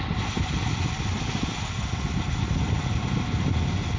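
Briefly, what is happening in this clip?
Wind rushing and buffeting over the camera microphone on a fast road-bike descent, a steady loud rumble throughout.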